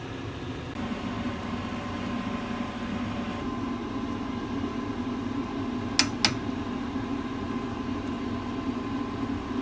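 A kitchen appliance running with a steady mechanical hum that grows a little louder about half a second in. Two sharp clicks a quarter of a second apart come about six seconds in.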